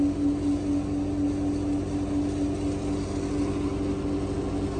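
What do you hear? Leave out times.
A truck-mounted engine and pump running with a steady hum while a high-pressure water jet hisses against the vacuum truck's outlet valve, flushing out pebbles stuck in the gate valve.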